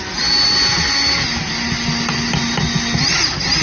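Cordless drill running with a 9/64 bit against a pop rivet in a steel power-supply case. The rivet spins with the bit instead of being cut, and there are several sharp clicks about halfway through.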